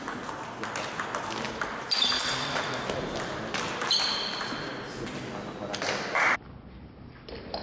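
Table tennis rally: the ball clicks sharply off the bats and the table in a quick back-and-forth. A couple of short, high squeaks come in between.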